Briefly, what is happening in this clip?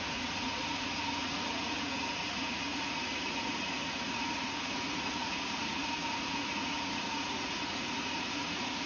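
Large vertical band saw running and cutting through timber: a steady mechanical rushing noise with a high whine held throughout.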